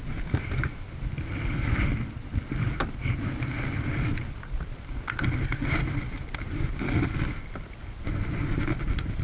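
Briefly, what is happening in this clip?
Wind and lapping water on a plastic kayak, with a few sharp knocks and rustles as a fish and a fishing rod are handled on board.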